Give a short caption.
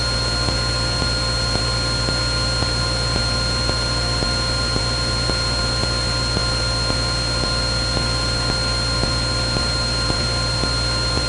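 Steady in-flight cabin noise of a Cessna 172N: engine and airflow blended into an even hiss, with a thin steady high whine over it.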